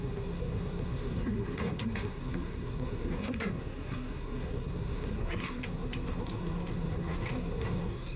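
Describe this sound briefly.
Pickup truck engine idling steadily, with a few sharp metal clicks and chain rattles as a boat trailer's coupler is dropped onto the hitch ball and its latch is worked.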